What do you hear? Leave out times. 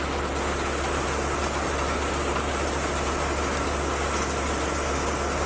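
Belt-driven peanut thresher running steadily as peanut vines are fed into it, with a deep engine hum under a thin steady whine.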